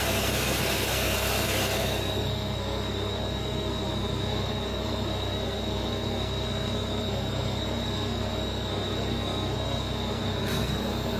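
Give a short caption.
Grawostar CNC Master machining centre running steadily, with a low hum and a constant thin high whine.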